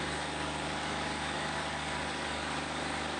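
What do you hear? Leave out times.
Wood-Mizer LT40 Wide hydraulic bandsaw mill running, its engine humming steadily while the band blade cuts through a board.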